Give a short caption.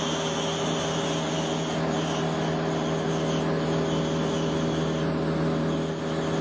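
Woodchip vertical grinder and disc screen machinery running steadily, a loud mechanical hum made of several steady tones.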